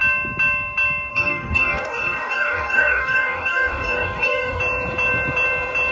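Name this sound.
train horn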